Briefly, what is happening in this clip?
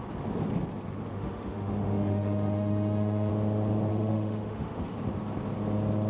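Mazda MX-5 NC roadster with a BBR Super 185 upgrade, its four-cylinder engine heard from on board.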